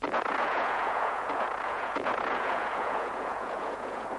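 Artillery shell explosions: a sudden loud blast, a second sharp crack about two seconds in, and a long noisy rumble slowly dying away.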